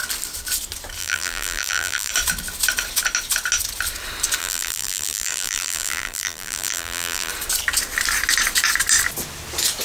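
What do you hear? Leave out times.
Small steel bolts clicking and rattling against the aluminium cam carriers of a Honda CB750 SOHC cylinder head as they are set in place and threaded in by hand.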